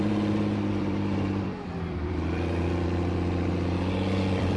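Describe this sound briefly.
M113 armoured personnel carrier's engine running under way.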